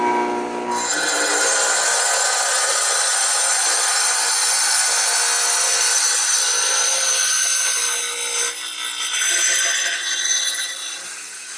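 Circular saw blade grinding through a small sugar geode: a steady high-pitched rasping hiss over the saw motor's whine. It begins about half a second in, wavers over the last few seconds, then cuts off suddenly near the end.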